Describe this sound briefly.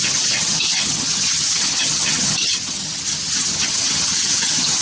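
Rice stir-frying in a wok: a steady sizzle, with the spatula scraping and knocking against the wok at irregular moments as the rice is stirred and turned.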